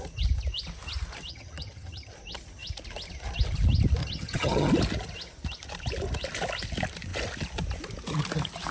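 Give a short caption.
A plastic-bottle fish trap is handled at the water's edge, with splashing, rustling and a caught fish flapping against the plastic and the wet mud. There are sharp knocks.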